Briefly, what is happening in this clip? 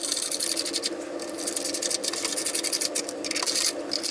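Scattered metal clinks and taps as a cast-iron bearing retainer and its bolts are fitted.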